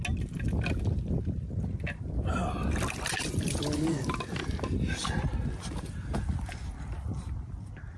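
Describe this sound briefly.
Water sloshing and trickling as a hand works in an icy tire stock tank, with a few sharp knocks and clicks along the way.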